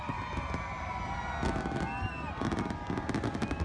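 Fireworks display: a dense, irregular run of bangs and crackles from shells bursting close together.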